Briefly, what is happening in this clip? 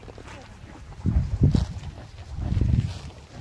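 A horse grazing right by the microphone, cropping and chewing grass with scattered short crunches.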